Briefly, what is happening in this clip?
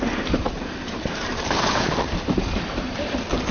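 Ride noise on a rough off-road trail.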